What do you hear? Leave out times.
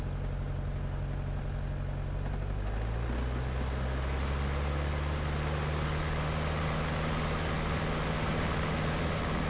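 Light aircraft engine running steadily.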